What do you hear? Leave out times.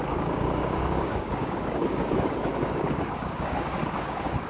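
Motorbike riding along at a steady speed, its engine running under a rush of wind on the microphone.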